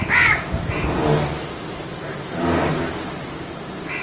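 Motor vehicle engine accelerating, swelling about three seconds in, over a steady background of traffic noise, with a short high-pitched call about half a second in.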